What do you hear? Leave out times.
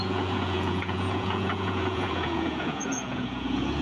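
Caterpillar D6R XL bulldozer's diesel engine running under load as it pushes earth and roots.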